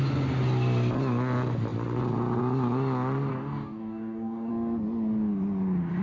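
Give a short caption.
Lada 2107 rally car's engine revving hard as the car is driven around a tight course, its pitch swinging up and down again and again with throttle and gear changes.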